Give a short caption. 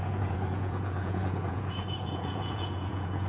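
Steady low hum under an even hiss of outdoor background noise, with no clear single source.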